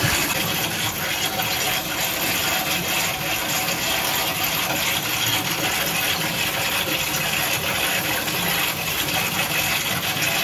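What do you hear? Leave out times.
Water and air gushing steadily through a hot-water boiler's piping and purge valve during a power purge, as trapped air is driven out of the system.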